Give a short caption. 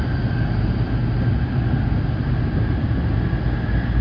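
Cabin noise inside an N700S Shinkansen train running at speed: a steady rumble with a faint high whine that slowly rises in pitch.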